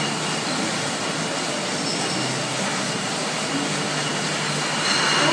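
Steady mechanical din of a Krones beer bottling line running, with conveyors and filling machinery moving glass bottles along. It gets a little louder near the end.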